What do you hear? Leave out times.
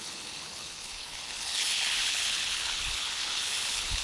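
Homemade burgers frying in a pan over a Bush Box stove.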